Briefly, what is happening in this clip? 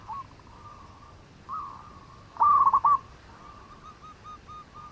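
Zebra dove (perkutut) cooing.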